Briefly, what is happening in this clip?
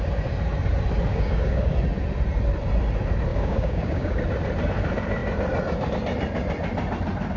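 Freight cars of a Union Pacific manifest train, tank cars among them, rolling past on steel rails with steady wheel-on-rail noise.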